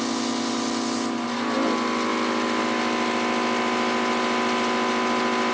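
Small air compressor of a portable oxygen infusion unit running with a steady hum, driving an airbrush gun that sprays oxygen activator; the high hiss eases about a second in.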